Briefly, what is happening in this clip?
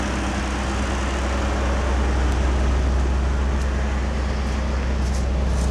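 Bentley 6.75-litre turbocharged V8 generator engine running on LPG, holding a steady speed as it drives a 50 kVA three-phase alternator.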